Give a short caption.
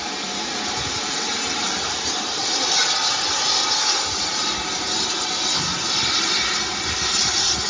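U class 2-6-0 steam locomotive 31806 moving off.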